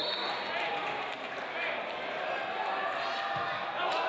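Sparse stadium crowd shouting and chattering, with a short, high referee's whistle blast at the very start.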